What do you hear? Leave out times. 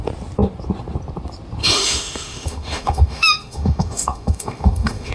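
Labradoodle puppy chewing a rubber squeaky ball: soft chewing and mouthing sounds.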